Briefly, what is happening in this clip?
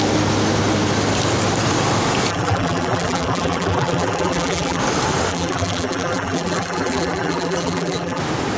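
Road traffic on a city street: a steady wash of passing vehicles.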